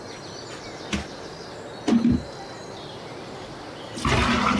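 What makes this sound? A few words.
tap water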